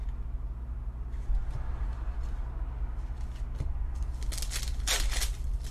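Trading cards handled with a few light clicks, then a foil card pack crinkling and tearing open near the end, over a steady low hum.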